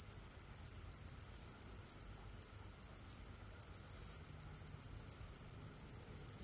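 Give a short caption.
Cricket chirping: a high-pitched, fast, evenly pulsed chirp that goes on unbroken.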